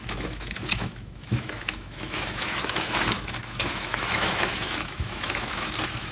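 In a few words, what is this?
plastic strapping band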